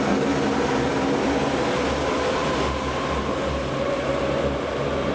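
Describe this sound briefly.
Hamburg U-Bahn train pulling out of an underground station.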